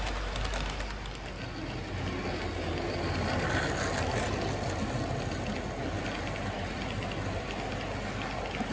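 Model freight train running along its track: wheels rattling over the rails, with a low steady hum from the locomotive's motor.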